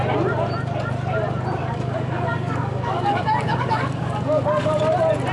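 Hoofbeats of a pair of carriage horses moving through a driving obstacle on turf, under people talking, with the voices louder near the end. A steady low hum runs underneath.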